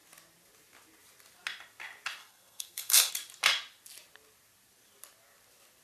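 Rolled paper tubes being handled and fitted together: a quick series of short, sharp paper rustles and crinkles, bunched between about one and a half and four seconds in.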